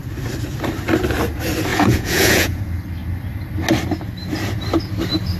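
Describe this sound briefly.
Plastic and felt-lined interior trim of a VW Passat B8's passenger footwell being handled and pressed into place.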